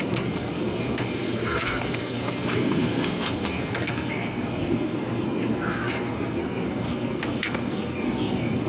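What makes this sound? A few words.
tape measure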